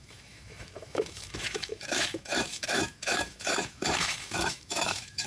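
Repeated scraping strokes in dry, gritty soil, about two to three a second, starting about a second in and getting louder: earth being scraped away to uncover buried mushrooms.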